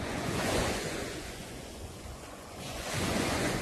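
Small waves washing up onto the sand at the water's edge, the wash swelling twice.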